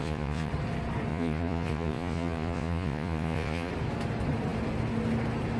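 Steady low rushing hum of laboratory ventilation running, with a few faint clicks from handling the pipette and the bottle.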